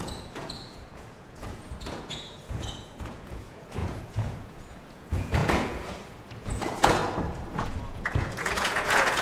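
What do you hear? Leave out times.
Squash rally on a glass court.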